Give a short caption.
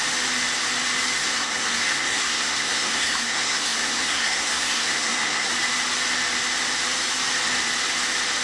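Electric kitchen blender running.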